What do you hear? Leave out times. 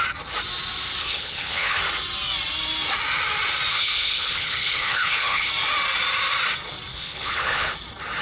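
Electric drive motors and plastic-and-metal gearboxes of a Huina radio-controlled construction model whining and grinding. The whine comes in short runs, its pitch rising and falling as the motors speed up and slow down.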